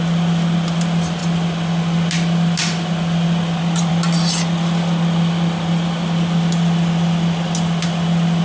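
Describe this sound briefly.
Stainless steel serving spoon scraping and clinking against steel plates and bowls as cooked rice is served, with a handful of sharp clinks spread through. A steady low hum runs underneath.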